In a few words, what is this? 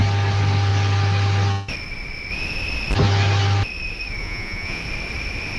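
electrical hum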